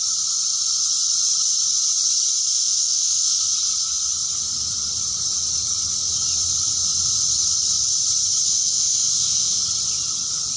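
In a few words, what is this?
cicada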